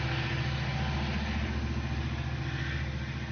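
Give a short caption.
Long Island Rail Road diesel train running away: the locomotive engine's drone and the wheel noise fade steadily as it recedes.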